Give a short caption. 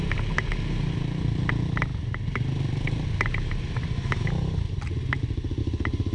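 Polaris Sportsman 450 ATV's single-cylinder engine pulling under load on a rocky uphill trail, with many short rattles and clicks as the machine jolts over the rocks.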